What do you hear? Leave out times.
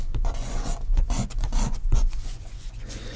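Pen writing by hand on art-journal paper: quick scratching strokes in short runs.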